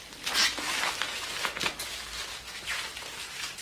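Plastic bubble wrap crinkling as a bubble-wrapped package is handled, in an irregular series of short rustles and crackles.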